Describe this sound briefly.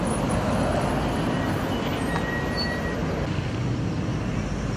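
Road traffic going past.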